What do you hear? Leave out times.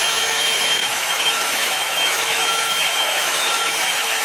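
Electric hot-air brush (blow-dry straightening brush) running steadily, its fan blowing hot air with a faint high whine as it is drawn through long, dry hair to smooth it.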